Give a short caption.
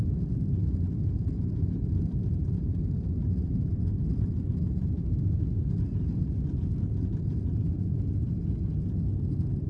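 Airbus A330-300's jet engines spooling up to takeoff thrust.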